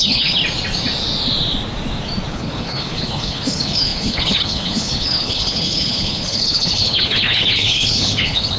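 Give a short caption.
Small wild birds chirping and calling throughout, with many short calls and quick trills overlapping, and a few high whistled notes sliding down in pitch. A steady faint background noise runs beneath them.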